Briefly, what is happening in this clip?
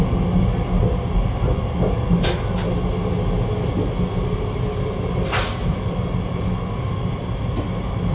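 Z50000 electric multiple unit rolling slowly over the switches of a station approach.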